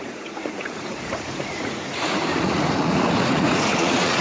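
Shallow surf washing in over the sand at the water's edge: quiet at first, then swelling louder from about halfway through as a wave runs up the beach.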